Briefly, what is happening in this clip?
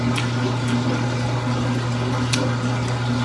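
Washing machine running its rinse and spin cycle.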